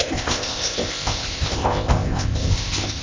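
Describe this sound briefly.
Fully automated rapid test kit assembly machine running, with irregular clicks and knocks over a steady mechanical rumble and noise.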